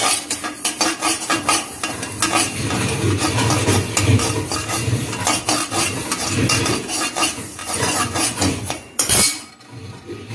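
Metal ladle scraping and stirring white sesame seeds as they dry-roast in a kadai: a quick, steady run of scrapes and clinks against the pan. One sharp, louder knock about nine seconds in, then lighter scraping.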